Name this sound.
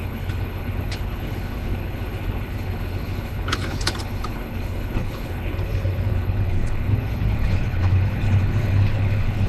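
tractor engine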